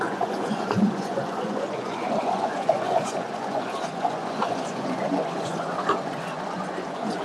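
Shallow river water running and trickling, with occasional faint clicks.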